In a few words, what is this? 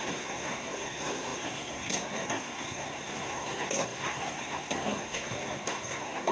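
fork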